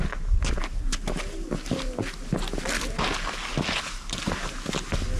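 Footsteps on bare sandstone with grit underfoot: an irregular run of light scuffs and taps as a person walks across the rock.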